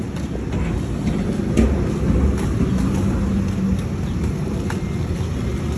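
Low rumble of city street traffic and wind on a handheld phone's microphone, with scattered light clicks. A steady low engine hum comes in about one and a half seconds in and stops a couple of seconds later.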